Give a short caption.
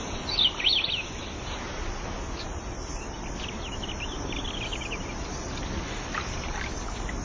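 Riverside ambience.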